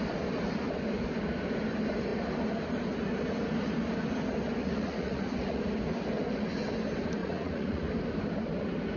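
Freight train passing, its wagons' wheels running on the rails in a loud, steady, unbroken noise.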